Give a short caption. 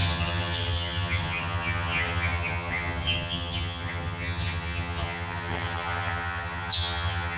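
Outdoor ambience of birds chirping and calling over a steady low rumble.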